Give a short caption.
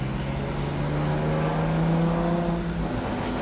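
1955 Mercedes-Benz Ponton 220a's straight-six engine pulling under acceleration, its pitch rising steadily.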